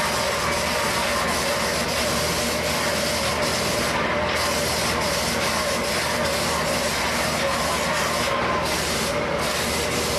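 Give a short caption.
Airless paint sprayer spraying pre-catalysed lacquer: a steady hiss from the spray gun with a steady hum underneath.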